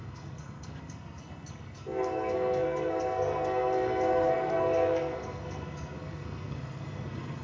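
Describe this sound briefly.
Norfolk Southern freight train's diesel locomotive approaching with a low engine rumble and sounding its multi-tone horn in four blasts, long, long, short, long, the standard grade-crossing signal.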